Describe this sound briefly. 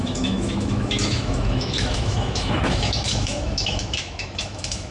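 Kitchen clatter: metal utensils and pans clinking and knocking again and again over a steady low hum.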